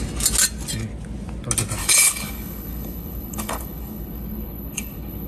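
Thin sheet-steel plates with welded-on threaded stud nuts clinking as they are handled and set down on a workbench. A few sharp metallic clicks, the loudest about two seconds in, with fainter taps later, over a low steady hum.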